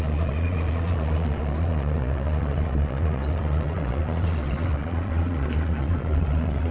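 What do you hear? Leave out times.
The Yamaha engine of a small fishing boat running steadily at low speed while the boat manoeuvres, a low, even drone.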